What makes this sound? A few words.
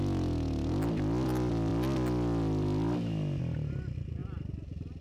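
motorcycle engine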